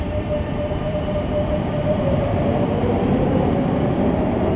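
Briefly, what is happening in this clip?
Madrid Metro electric trains at an underground platform.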